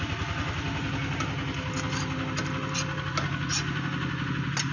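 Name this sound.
engine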